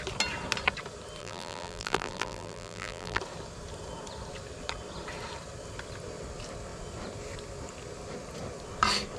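Scattered light clicks and taps of a fork against a plastic plate during eating, over a steady background hiss, with one short, louder noise about nine seconds in.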